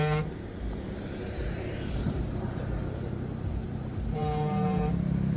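Vehicle horn sounding two short, steady blasts, one at the start and another about four seconds in. Under them runs the engine of passing traffic, a steady low hum that grows louder in the second half.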